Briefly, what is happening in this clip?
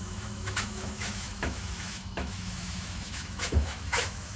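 Vinyl wrap film being pressed and stretched onto a car door by hand and squeegee: faint scattered clicks and rubs, a dozen or so, over a low steady hum.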